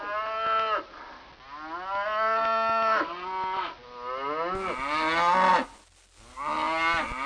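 Cows mooing: a run of about six long moos one after another with short gaps between them, each call's pitch rising and then falling.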